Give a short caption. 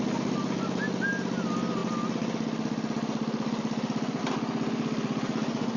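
Murray riding lawn mower's small engine running steadily as the mower is driven over gravel and grass.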